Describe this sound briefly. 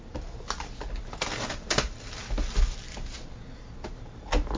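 A cardboard trading-card hobby box and its foil packs being handled on a table: scattered taps, knocks and short rustles.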